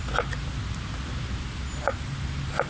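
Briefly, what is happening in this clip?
Chef's knife chopping through a potato onto a wooden cutting board.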